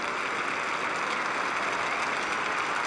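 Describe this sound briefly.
Large audience applauding, a dense, even clapping that holds steady.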